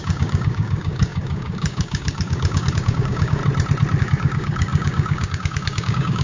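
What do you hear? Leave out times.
Small boat engine running steadily with a fast, even chugging beat as the boat motors along a narrow canal.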